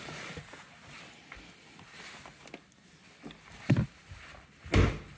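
A person climbing out of a car: rustling movement, then two dull thumps about a second apart, the second the loudest.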